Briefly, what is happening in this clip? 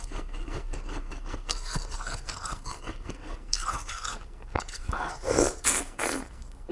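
Crunching chewing of a chunk of slushy ice frozen in a water bottle, with several sharp, louder bites through the ice spread across the stretch.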